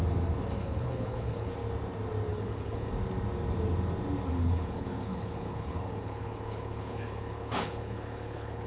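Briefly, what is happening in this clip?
Inside an electric tram as it brakes to a stop: a whine from the motors falls steadily in pitch over a constant low hum.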